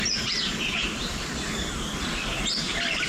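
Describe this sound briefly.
Assorted wild birds chirping and calling, many short calls overlapping, over a steady outdoor background noise.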